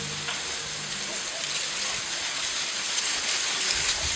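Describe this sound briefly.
Wind blowing through dry reeds as a steady, high, hissing rustle.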